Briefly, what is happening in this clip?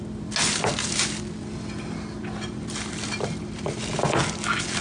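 Plastic cling wrap crinkling as hands press it around a pot.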